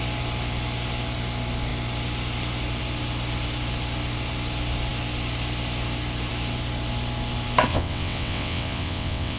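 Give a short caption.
Hot-air rework station blowing a steady hiss of hot air onto a circuit board, with a steady low hum under it, to melt the solder on surface-mount parts.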